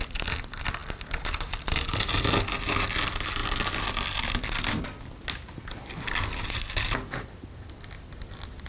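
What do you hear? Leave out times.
Red tape being peeled off the edges of a board of dried, glue-set model ballast: a crackling tearing sound in several long pulls with short pauses between.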